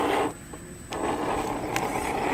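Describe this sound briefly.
Small electric motor and gear drivetrain of an Axial SCX RC crawler whirring under throttle as it climbs a dirt slope, in two bursts.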